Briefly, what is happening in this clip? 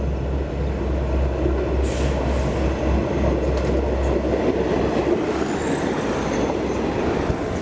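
Passenger trains rolling past a station platform: a diesel railcar set runs by with its engine humming and its wheels rumbling and clicking over the rail joints.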